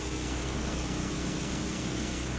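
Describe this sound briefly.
Pressure washer running with a steady hum.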